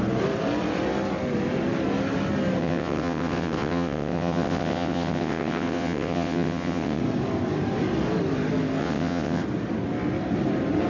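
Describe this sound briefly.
A field of 360 sprint cars racing, their 360-cubic-inch V8 engines overlapping and rising and falling in pitch continuously as they accelerate down the straights and lift for the turns.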